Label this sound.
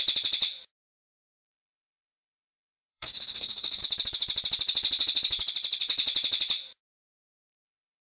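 crested jay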